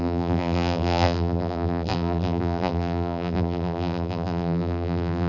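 A few light clicks and handling sounds as a foot is worked into an inline skate boot, over a steady low background hum.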